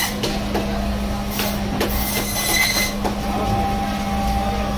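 Fish-cutting band saw running with a steady hum while its blade cuts crosswise through a large pangas fish, with several short hissing bursts as the blade passes through the body.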